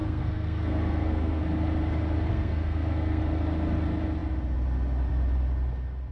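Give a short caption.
Motor vehicle driving.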